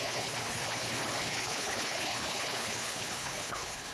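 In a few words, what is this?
water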